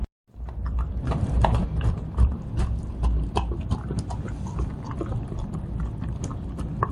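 Small dogs eating soft, warmed cooked dog food from bowls: quick, irregular chewing and smacking clicks, starting about a second in.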